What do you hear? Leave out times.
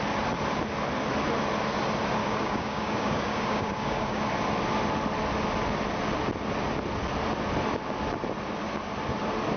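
Straight-piped DAF XF 480 truck engine droning at motorway speed, mixed with steady road and wind noise.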